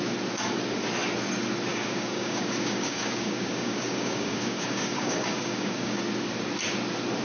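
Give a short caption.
A kitchen knife scoring the rind of a pomegranate, a faint scratching and cutting sound as the blade is drawn along the fruit.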